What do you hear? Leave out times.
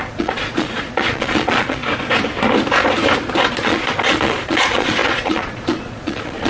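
Scissors snipping through sublimation transfer paper in a run of quick, irregular cuts, with the paper rustling against the table.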